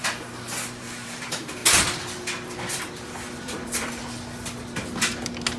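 An exterior door being opened and gone through, with one loud clunk about one and a half seconds in and scattered clicks and knocks after it, over a low steady hum.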